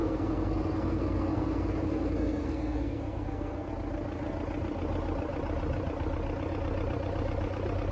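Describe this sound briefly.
Small outboard motor on an open boat running steadily under way.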